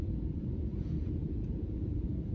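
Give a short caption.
Steady low rumble inside a jet airliner's cabin on descent: engine and airflow noise, with a couple of faint clicks.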